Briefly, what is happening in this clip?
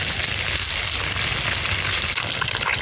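Food frying in a hot pan.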